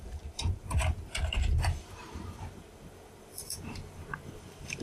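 Typing on a computer keyboard: a short run of keystrokes in the first two seconds, then a few separate clicks.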